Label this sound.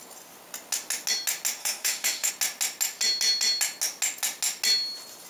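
hammer on anvil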